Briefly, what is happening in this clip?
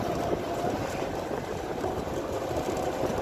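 A Thai kite hummer (sanu), a bamboo bow with a taut strip, humming in the wind of a moving motor scooter.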